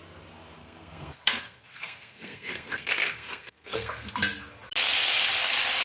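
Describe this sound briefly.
Knife scraping and clicking on a fish in a steel plate as it is cleaned.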